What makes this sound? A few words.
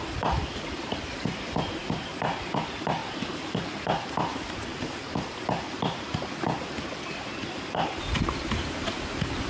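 knife and pestle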